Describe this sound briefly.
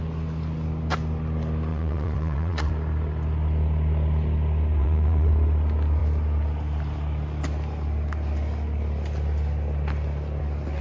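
A steady low engine rumble from an unseen engine running nearby.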